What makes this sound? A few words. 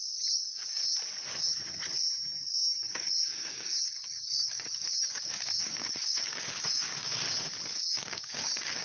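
insects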